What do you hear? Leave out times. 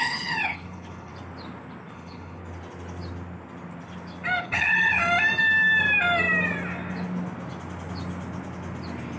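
Rooster crowing.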